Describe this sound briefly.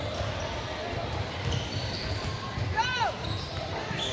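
Indoor basketball game.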